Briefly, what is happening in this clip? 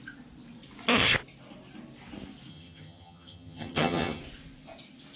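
Dishwashing at a kitchen sink: water from the tap running and splashing, with sharp clatters of dishes and a metal tray being handled.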